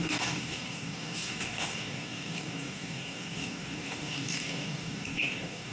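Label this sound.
sizzling oil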